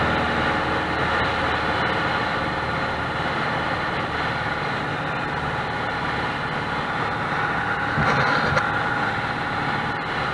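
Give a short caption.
Single-engine piston airplane's engine and propeller droning steadily as heard inside the cabin in cruise flight, while the fuel mixture is being leaned.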